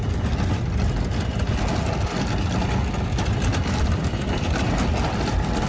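Metal shopping cart loaded with grocery bags being pushed across an asphalt parking lot: the wheels rolling and the wire basket rattling steadily.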